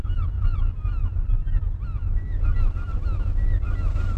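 A flock of birds calling: many short, overlapping chirping calls repeating throughout over a steady low rumble. A brief soft rustle comes near the end.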